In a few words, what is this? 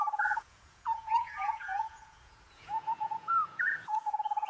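babbler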